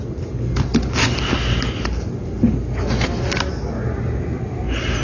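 Comic books being flipped through by hand: scattered light clicks and taps with two brief papery rustles, over a steady low room hum.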